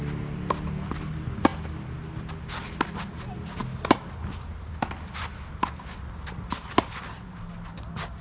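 Tennis ball being hit back and forth in a rally on a clay court: sharp racket hits and ball bounces about once a second, the loudest from the near player's forehand about three and a half seconds in, with softer footsteps on the clay between.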